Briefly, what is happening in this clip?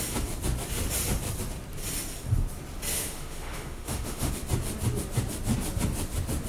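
Small serrated knife sawing down into a thick foam block with quick, continuous back-and-forth strokes, a steady rasping rhythm.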